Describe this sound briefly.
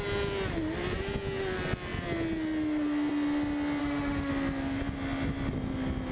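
Yamaha R6's inline-four engine running at high revs on track, its pitch sweeping slowly down and up with the throttle through the corners.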